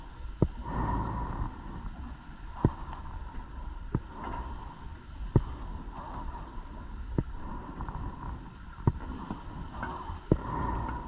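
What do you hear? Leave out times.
Scuba diver breathing underwater.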